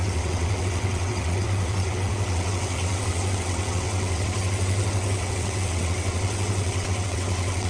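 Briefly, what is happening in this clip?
Passenger train moving out along a station platform.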